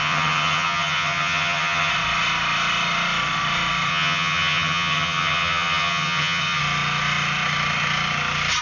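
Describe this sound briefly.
Lapidary trim saw's diamond blade grinding steadily through a rock the cutter believes to be blue jade, over the hum of the saw's motor.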